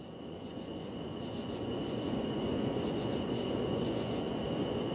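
Insects chirping in short rapid pulse groups over a steady high tone and a soft rushing background, the whole bed fading in gradually.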